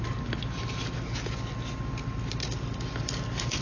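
Cardboard baseball cards being flipped through by hand: a run of sharp little clicks and snaps in the second half, the loudest pair near the end, over a faint low hum.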